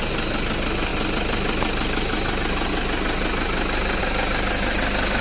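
A steady engine-like hum that runs without change, with a thin constant high-pitched whine over it.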